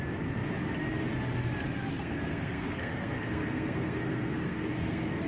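HOWO dump truck's diesel engine running steadily in third low gear, heard from inside the cab, a steady drone with a faint high whine above it.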